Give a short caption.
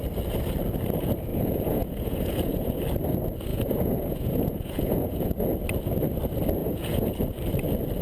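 Steady rumble of wind buffeting a chest-mounted camera's microphone, mixed with mountain bike tyres rolling over loose gravel. Small knocks and rattles from the bike run through it.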